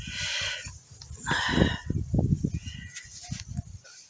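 Strong wind buffeting the microphone in irregular gusts, a deep rumbling that swells and drops. Two brief higher-pitched sounds cut through it, one just after the start and one around one and a half seconds in.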